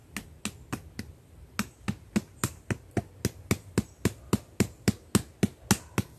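Rhythmic wood-on-wood tapping, about two dozen sharp knocks at three to four a second, as wooden sticks are knocked together or into place on a lashed stick frame. The knocks pause briefly once, grow louder and stop about a second before the end.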